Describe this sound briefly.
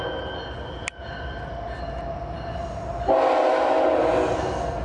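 A CSX GE ET44AH locomotive's air horn sounds three blasts.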